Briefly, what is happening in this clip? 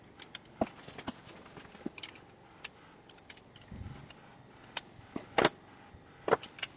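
Small metallic clicks and clinks as a black iron pipe tee, a brass fitting and a wrench are handled and knocked together.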